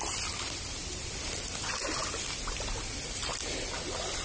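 Shallow muddy pond water splashing and sloshing as hands grope through it for fish, with three short splashes.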